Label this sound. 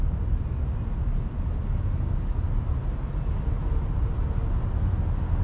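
car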